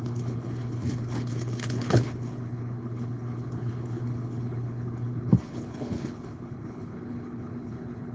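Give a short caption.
Cardboard box and packaging being handled and rummaged through, with crackling, scraping and a few sharp knocks.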